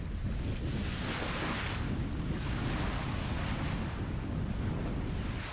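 Wind buffeting the microphone over the rush of water along a sailing yacht's hull as she heels and drives through choppy sea, with spray hissing up and easing every second or two.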